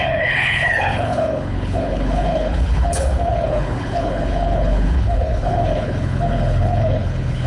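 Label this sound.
dove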